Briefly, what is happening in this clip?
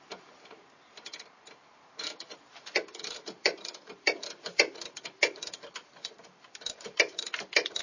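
Hand socket ratchet wrench clicking as a bolt on a car's brake assembly is turned, in short runs of rapid clicks, mixed with clinks of metal tools and parts being handled.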